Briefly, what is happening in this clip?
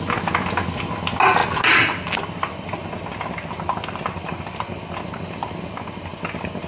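Slotted metal spatula clinking and scraping against a frying pan and a glass plate as fried fish pieces are lifted out and set down.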